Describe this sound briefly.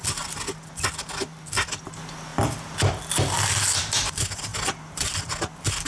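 Kitchen knife slicing bell peppers into strips on a wooden cutting board: irregular taps of the blade against the board as it cuts through the pepper.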